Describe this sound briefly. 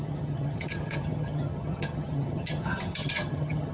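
Sharp metallic clicks and clinks of a wrench on the clutch pressure-plate bolts as they are tightened, coming in small irregular clusters, over a steady low hum.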